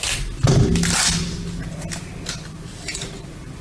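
A trading-card pack's wrapper being slit open with a box cutter: three short crinkling rustles in the first second or so, then near silence.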